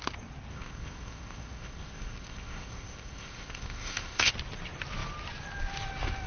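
Hands working the soil and pulling at the old board edging of a raised planting box: faint rustling and scraping with a few sharp knocks, the loudest pair about four seconds in. Faint thin steady tones sound near the end.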